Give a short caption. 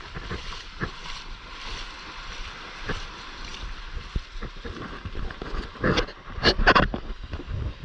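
Shallow seawater sloshing and small waves washing in at the shore.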